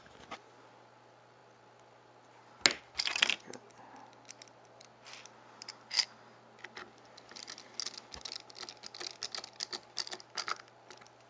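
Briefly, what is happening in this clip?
Small clicks and taps from handling a disassembled BlackBerry 8330's plastic housing parts and a small screwdriver during reassembly.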